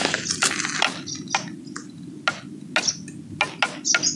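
A spoon clicking against a bowl as curd is stirred together with salt and black pepper: sharp, uneven taps, roughly two a second.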